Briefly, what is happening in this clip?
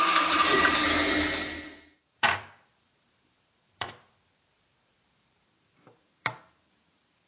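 Metal lathe turning a brass rod, its motor and spindle running steadily while the cutting tool peels off chips.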